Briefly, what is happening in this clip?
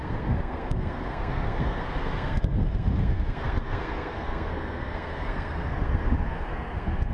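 Gusty wind buffeting the camera microphone, with ocean surf washing against the foot of the cliff underneath.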